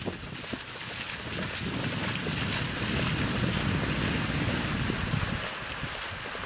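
Wind blowing across the microphone, a steady low rumble and rush, over the wash of choppy shallow water.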